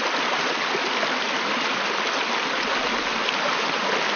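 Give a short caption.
Small rocky woodland stream running over stones in shallow riffles, a steady rush of water.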